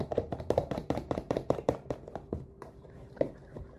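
Eggs being beaten by hand in a plastic container, the utensil clicking against its sides in a fast, even rhythm of about six strokes a second. The strokes stop about two and a half seconds in, with a single stroke later.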